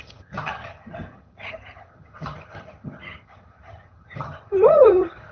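French bulldog vocalising: a string of short grumbling yips, then near the end one loud whine that rises and falls in pitch over about half a second.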